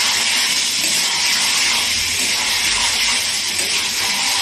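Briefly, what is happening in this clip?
Chicken pieces and masala paste sizzling steadily in hot oil in a kadhai.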